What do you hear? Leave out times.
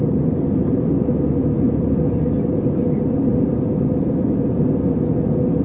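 Jet airliner cabin noise in flight, heard from a window seat: a steady, even rumble of the engines and airflow with a constant hum.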